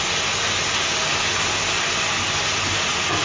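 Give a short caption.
Fermented birch sap sizzling steadily in a hot pan as it reduces down, steaming hogweed stems, lettuce, spring onion and oyster mushrooms.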